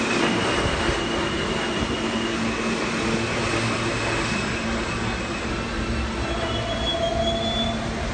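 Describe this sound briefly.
New York City subway train running along the track at the station, a steady loud rumble with high-pitched wheel squeal held over it and a few steady lower tones.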